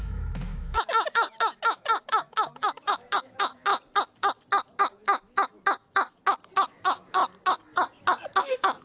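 A man laughing uncontrollably in a high-pitched, rhythmic cackle, about four short 'hee' pulses a second. A low rumble fills the first second before the laughter starts.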